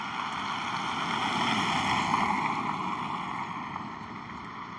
Sound effects > Vehicles
car passing 7
Sound of a car passing by in wet, cool weather, with winter tires on the car. Recorded using a mobile phone microphone, Motorola Moto G73. Recording location: Hervanta, Finland. Recorded for a project assignment in a sound processing course.
car, drive, vehicle